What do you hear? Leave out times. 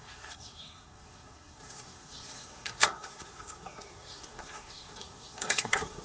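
Intermittent sharp clicks and knocks of hand tools and metal parts as a small engine is reassembled: the engine set down on wooden blocks, a screwdriver driving screws, and a socket wrench on a bolt.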